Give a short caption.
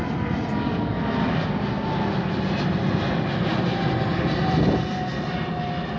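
An Emirates Boeing 777-300ER's twin GE90-115B turbofans running at climb thrust just after take-off: a steady, loud jet roar with a crackling edge.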